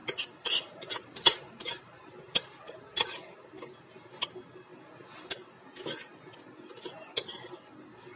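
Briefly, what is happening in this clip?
Metal spoon clinking and scraping against a ceramic dish while stirring a thick, creamy tuna filling: irregular clinks.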